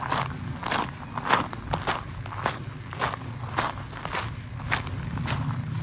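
Footsteps crunching on a gravel driveway at a steady walking pace, about two steps a second.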